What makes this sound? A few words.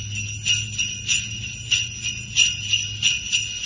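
sleigh bells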